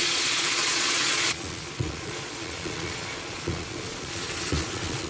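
Wet boiled wild fennel sizzling loudly as it lands in hot oil in a frying pan, cutting off suddenly about one and a half seconds in. After that there is a quieter sizzle with a few knocks of a wooden spoon stirring the pan.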